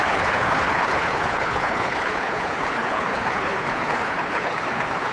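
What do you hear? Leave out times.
Audience applauding right after the final chord of a Baroque concerto, starting suddenly, holding steady.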